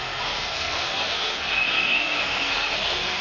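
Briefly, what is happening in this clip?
City street noise, a steady hum of traffic from the road below.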